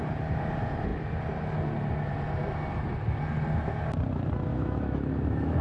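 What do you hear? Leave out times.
ATV engine running at a steady cruising pace, an even drone with no big revs.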